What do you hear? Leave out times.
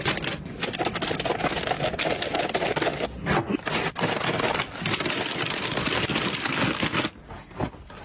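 Plastic snack wrappers crinkling as packets and small boxes are handled and set into clear plastic bins, with light clicks and knocks. It comes in stretches of dense rustling with sparser clicks between them.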